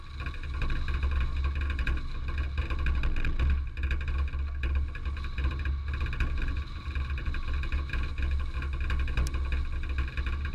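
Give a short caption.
Car driving along a gravel dirt road: a continuous loud low rumble from the car and the road surface, with engine noise under it.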